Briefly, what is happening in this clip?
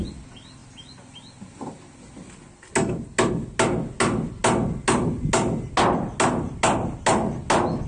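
Hammer driving nails into wooden framing: a few single knocks.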